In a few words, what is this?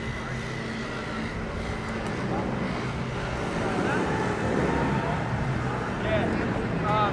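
motor vehicle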